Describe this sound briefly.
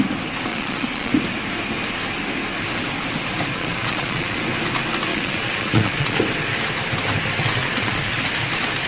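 Model railway freight train rolling past on the layout track.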